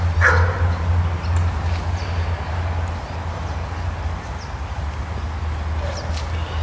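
A dog barks once, a short falling bark about half a second in, over a steady low hum.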